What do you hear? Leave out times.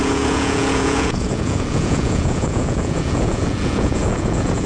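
Adventure motorcycle engine running while riding off-road, with wind buffeting the microphone.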